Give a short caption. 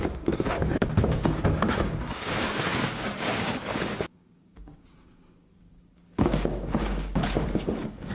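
Packaging being handled on a wooden table: long stretches of crinkling and crackling from bubble wrap and cardboard, with knocks as a box is set down. There are two short quieter pauses.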